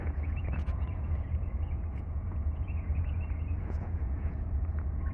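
Outdoor ambience: a steady low rumble with faint bird chirps here and there.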